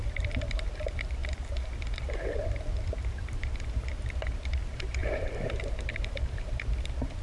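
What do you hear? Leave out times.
Underwater ambience picked up by a camera held below the surface while snorkelling.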